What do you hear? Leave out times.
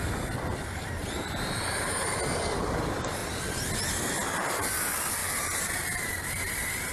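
Radio-controlled cars running on pavement, their motors whining up and down in pitch as they speed up and slow down.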